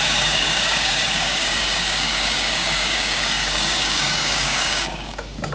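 Tap water running in a steady stream into a glass bowl in a sink, filling it with cold water. The flow cuts off about five seconds in.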